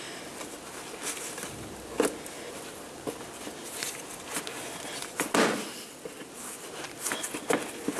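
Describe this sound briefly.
Plastic push clips being pried out of a plastic inner fender liner with a trim tool: scattered clicks and snaps.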